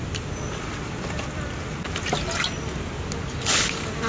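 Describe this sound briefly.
Wet raw prawns being handled and set down on a wooden cutting board: scattered soft clicks and squelches.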